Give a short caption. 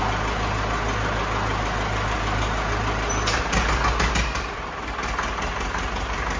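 International TD9 crawler's freshly overhauled gas-start diesel engine running steadily at idle.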